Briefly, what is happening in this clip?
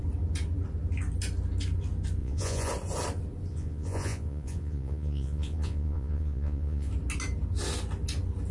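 Close-up eating sounds of beef short rib soup: wet chewing and lip smacks from gnawing meat off a rib bone.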